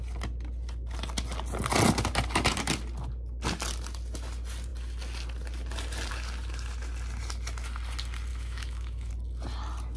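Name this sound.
paper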